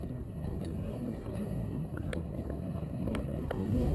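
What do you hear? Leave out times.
Mountain bike riding fast down rocky singletrack: wind buffeting the on-board camera microphone and tyres rumbling over gravel, with frequent sharp clicks and knocks from stones and the bike rattling.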